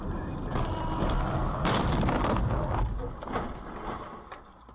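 Car colliding with an SUV, heard from inside the car: steady road noise, then a loud crunching impact about two seconds in, with smaller knocks and rattles after it as the noise dies down.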